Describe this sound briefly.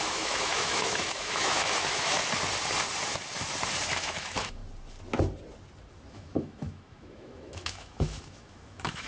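Dry goods, macaroni among them, poured from plastic bags into plastic storage containers.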